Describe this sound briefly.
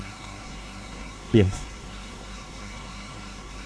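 Steady electrical mains hum with many overtones, heard under the pauses between a few short spoken words.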